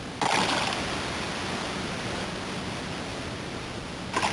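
Two sudden splashes of a hooked fish thrashing at the water's surface, a loud one about half a second in and a shorter one near the end, over a steady background hiss.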